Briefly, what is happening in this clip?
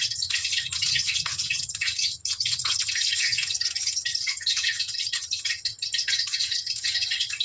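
Oil heating in a steel kadai, giving a steady crackling sizzle full of tiny pops, with a low rumble underneath.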